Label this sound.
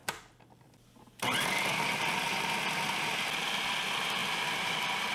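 food processor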